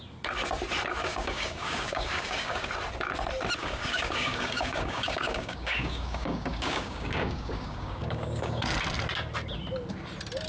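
Rubber squeaking and handling noises from working a road bike inner tube and tyre by hand: irregular scrapes, rubs and knocks. A plastic wheelie bin lid clatters about five and a half seconds in.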